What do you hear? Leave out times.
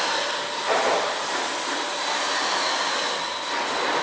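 The 1895 Worth Mackenzie triple-expansion steam engine running slowly under steam: a steady hiss of steam and machinery with faint knocks at regular intervals.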